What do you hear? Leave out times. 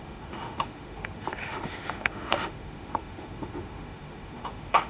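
Steady hiss with scattered clicks and pops, like a worn film soundtrack running.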